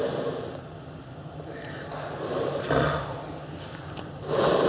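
Caged leopard cat hissing and spitting in defensive threat: three breathy bursts, one as it starts, a sharp louder spit about three seconds in, and another near the end.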